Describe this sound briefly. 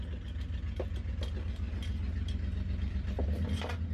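Truck engine running.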